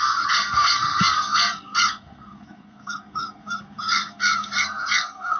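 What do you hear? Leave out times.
A roosting flock of American crows cawing, many birds calling over one another in rapid runs of harsh caws.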